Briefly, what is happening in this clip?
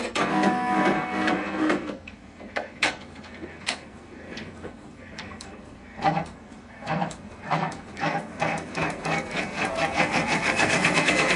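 Brother PR1055X ten-needle embroidery machine starting a design.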